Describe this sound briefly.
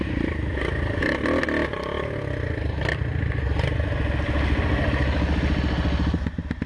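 Off-road motorcycle engine running on a steep trail climb.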